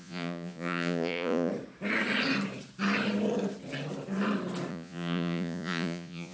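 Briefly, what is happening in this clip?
Border collies play-growling almost continuously as they wrestle and pile onto one dog, in long low rumbles with brief pauses.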